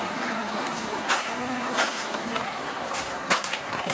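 A dog pushing a plastic bottle stuffed with treats around a wooden deck with nose and paws: the plastic crackling and scraping over the boards, with several sharp knocks as it hits the deck.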